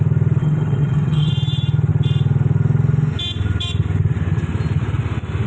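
Auto-rickshaw engine running close at hand with a fast, even chug that breaks up and eases off about three seconds in. Vehicle horns beep four times over it: a longer beep and a short one in the first half, then two louder short beeps a little after three seconds.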